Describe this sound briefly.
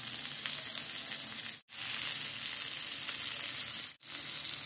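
Fish steaks shallow-frying in hot oil in a pan, the oil sizzling steadily.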